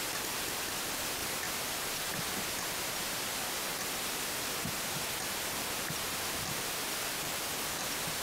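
Steady hiss with faint clicks and ticks scattered irregularly through it, about a dozen in all.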